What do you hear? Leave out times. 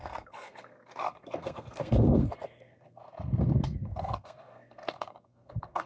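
Small scissors snipping through cardstock, making short scratchy clicks, while the stiff sheet is handled and rustles.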